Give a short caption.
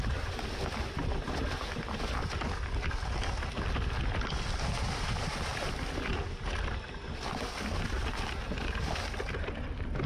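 Mountain bike riding downhill on dirt and gravel trails: wind rumbling on the microphone, with a constant patter of small knocks and rattles from the tyres on loose ground and the shaking bike.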